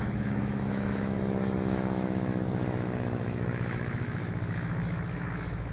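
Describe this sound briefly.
North American SNJ-5C's nine-cylinder Pratt & Whitney R-1340 Wasp radial engine and propeller on landing approach, passing low overhead.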